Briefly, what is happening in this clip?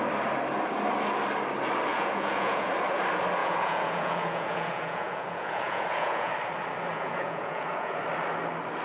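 Bombardier CRJ-200 regional jet on its landing roll, its engine whine falling slowly in pitch.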